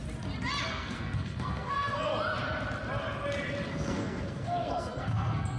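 Sneakers squeaking in short chirps on a gym floor during an indoor youth soccer game, mixed with children's shouts echoing in the hall, and a dull thud about five seconds in.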